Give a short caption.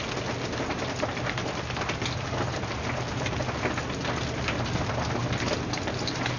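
Rain falling steadily during a thunderstorm, many individual drops striking hard surfaces, with a steady low hum underneath.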